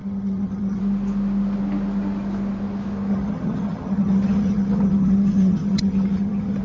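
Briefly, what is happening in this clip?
Steady low hum inside a passenger sleeper-train carriage, a single even tone from the coach's onboard machinery.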